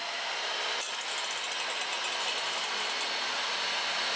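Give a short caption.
AEG SMT-355 14-inch abrasive cut-off saw, its wheel grinding through metal.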